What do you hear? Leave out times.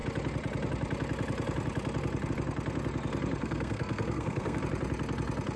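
Small boat engine running steadily at trolling speed, a fast even beat with no change in pitch or level.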